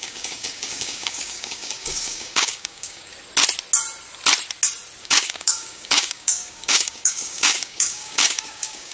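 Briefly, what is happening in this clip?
Tokyo Marui M4 gas blowback airsoft rifle firing semi-automatic, each shot a sharp pop with the bolt cycling. A few scattered shots come first.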